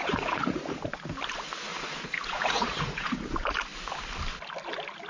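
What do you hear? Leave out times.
Canoe paddles dipping and splashing in lake water in irregular strokes.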